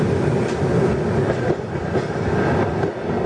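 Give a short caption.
A long train of vintage passenger coaches running past at speed, wheels knocking over the rail joints in a steady rolling rush.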